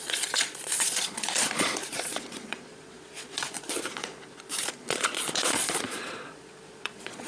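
A small folded paper leaflet being unfolded and handled: irregular crinkling and rustling with light crackles, coming and going throughout.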